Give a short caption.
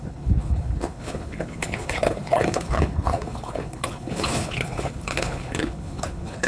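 Dogs crunching and chewing dry kibble taken from a hand, with many small crackles and clicks.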